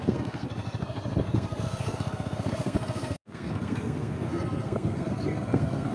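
Small vehicle engine running steadily while moving, with a fast, even firing beat. The sound cuts out for an instant about halfway through.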